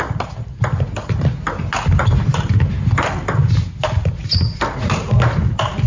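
Table tennis ball clicking back and forth off the bats and table during a rally, quick sharp clicks at about three a second, with a brief high squeak near the middle.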